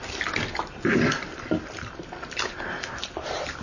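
Close-miked eating sounds: chewing and wet mouth smacks with many small clicks, and one louder burst about a second in.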